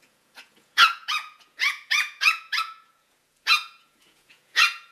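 Papillon puppy yapping: a quick run of six high-pitched barks about half a second in, then two more single barks spaced about a second apart.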